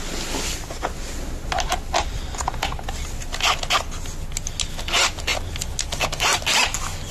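Packaging being handled: a string of short, irregular rustles and scrapes, loudest near the end.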